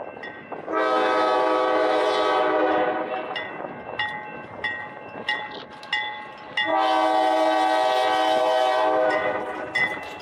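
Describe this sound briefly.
GE B23-7R diesel locomotives sounding their air horn in the grade-crossing pattern, long, long, short, long, while a crossing signal bell rings steadily. After the last blast the locomotives rumble past and fade.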